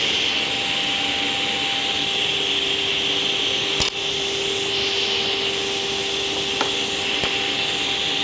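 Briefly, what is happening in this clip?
Sliding table saw running steadily with a hum, cutting small cocobolo blanks to length.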